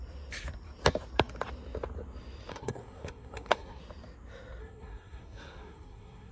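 A handful of sharp clicks and knocks, several in quick succession, over a steady low rumble.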